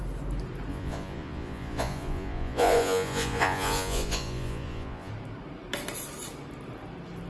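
Metal ladle scraping and clinking against the side of an aluminium pressure cooker while stirring cooked rice, with a few sharp taps and the busiest scraping about two and a half seconds in. About five and a half seconds in there is another clink as rice is served onto a steel plate.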